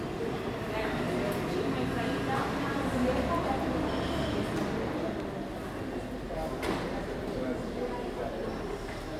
Av. Álvaro Ramos - Quarta Parada, São Paulo - SP, Brasil - hall Sesc
captação estéreo com microfones internos